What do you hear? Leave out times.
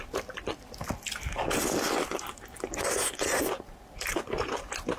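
Close-miked eating of cheese-sauce-coated fried chicken drumsticks: a steady run of crisp crunches and chewing, with a few louder bites.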